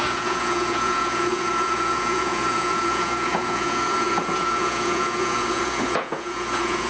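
Electric mixer motor running steadily, whirring as it keeps chocolate pudding mixing so it doesn't settle.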